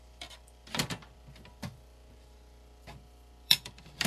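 Sharp clicks and light knocks from a glass reptile enclosure being handled and shut: a few single clicks spaced out, then a quick run of louder clicks near the end.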